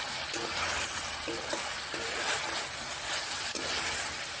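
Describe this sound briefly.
Mutton sizzling as it fries in a black iron kadai over a wood fire.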